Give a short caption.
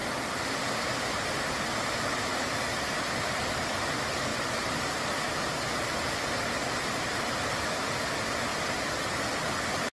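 Water rushing and splashing down a small rocky waterfall and cascading stream as a steady, unbroken roar.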